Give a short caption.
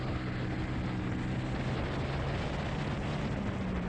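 Onboard sound of a 250 cc four-stroke, 20 hp rental go-kart engine running hard through a lap.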